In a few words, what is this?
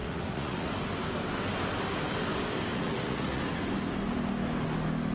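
road traffic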